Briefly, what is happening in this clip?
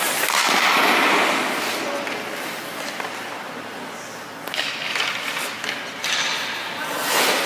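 Ice skates and goalie leg pads scraping and sliding across the ice in four loud bursts.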